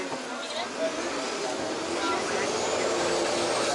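Vaporetto water bus running on the canal, its engine and water wash in a steady noise that grows a little louder in the second half as the boat comes in to a stop.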